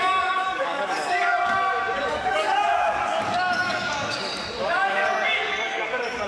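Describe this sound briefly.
Basketball dribbled on a hardwood gym floor during a game, with players' and spectators' voices calling out in an echoing sports hall.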